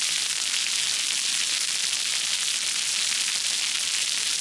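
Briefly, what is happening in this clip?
Steady static hiss with light scattered crackles, an old-film surface-noise effect.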